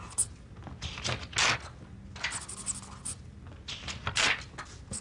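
Scattered short scratching strokes, two of them louder, about a second in and again about four seconds in.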